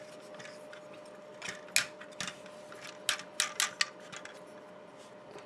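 Plastic parts of a Transformers action figure clicking and tapping as its arms and hand-held weapons are handled and repositioned, with a cluster of sharp clicks in the middle. A faint steady hum sits underneath.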